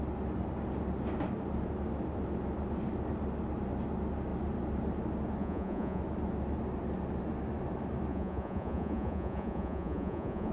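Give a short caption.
Cabin sound of a 2009 New Flyer DE40LF diesel-electric hybrid bus moving slowly in traffic: its Cummins ISL diesel engine gives a steady low drone.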